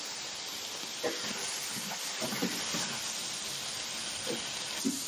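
Food sizzling in a large wok, a steady hiss, with a few scrapes and knocks of a metal spatula as it is stirred and scooped out.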